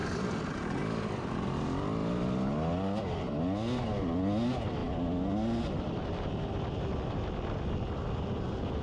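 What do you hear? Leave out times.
1992 Kawasaki KX250 two-stroke dirt bike engine being ridden, its pitch rising and falling as the throttle is worked.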